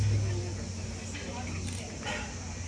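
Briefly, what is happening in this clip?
A man's low, drawn-out wordless 'mmm' sounds of appreciation in several stretches while he savours a sip of beer, over a steady high drone.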